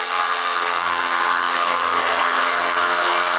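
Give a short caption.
Ryobi P344 18-volt cordless 3/8-inch ratchet running under load as it drives a lag screw down into wood: a steady motor-and-gear whine.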